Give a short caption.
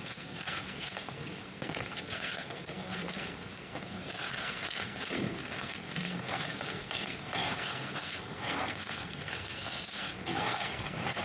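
Pressed baking soda blocks being crumbled and crushed by hand: a steady run of soft crunches and crackles as the chunks break and the powder sifts between the fingers.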